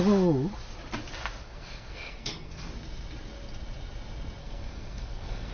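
Food sizzling as it fries in a pan, a steady hiss, with a few short clinks of a utensil stirring against the pan.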